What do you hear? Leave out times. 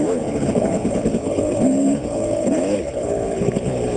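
2005 Yamaha YZ250 two-stroke single-cylinder dirt bike engine with an FMF Q Stealth silencer, revving on and off the throttle while riding a dirt trail; its pitch rises and falls again and again.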